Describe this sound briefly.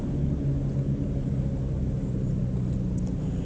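Electric trolling motor humming steadily as it holds the boat in position.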